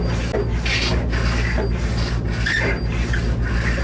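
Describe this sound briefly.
Small conveyor on a machine-vision inspection rig running.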